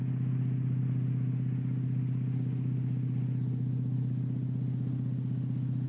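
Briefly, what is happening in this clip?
Towboat engine running at a steady low towing speed of about 10–11 mph, an even, deep hum that does not change.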